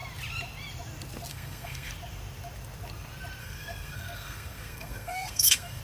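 Long-tailed macaques calling: thin, high chirps and drawn-out calls, with one short, loud, shrill squeal near the end, over a steady low rumble.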